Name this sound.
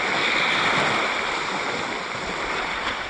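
wind and water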